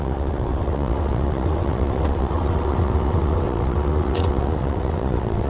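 Steady cab noise of a semi-truck driving on the highway: low engine drone and road rumble with a faint steady hum. There are two short ticks, one about two seconds in and one about four and a half seconds in.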